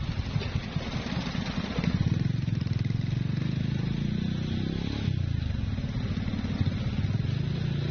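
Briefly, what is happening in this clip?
Motorcycle engine and road noise heard from the rider's own bike at low speed in stop-and-go traffic, a steady low rumble that swells and eases as the throttle opens and closes.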